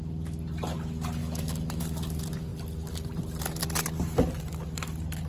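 Wet rope hauled hand over hand from the water, with water dripping and splashing as a wire crab pot is pulled up toward the surface. A steady low motor hum runs underneath.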